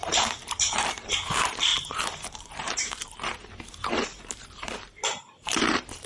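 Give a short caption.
A person chewing and crunching puri dipped in potato gravy, in quick, uneven crunches with a few short pauses.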